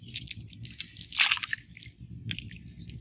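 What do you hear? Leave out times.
Wet mud squelching and crackling as a cast net is gathered up and worked over by hand: irregular short squishes and clicks.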